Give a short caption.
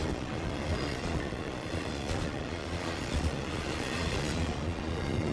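Double-stack intermodal freight train rolling past steadily, the container cars' wheels rumbling and clacking over the rails.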